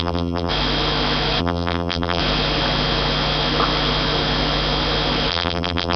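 Steady electrical hum and hiss with no other sound.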